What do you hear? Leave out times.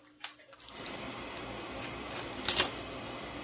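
Packaging being handled: a few sharp clicks.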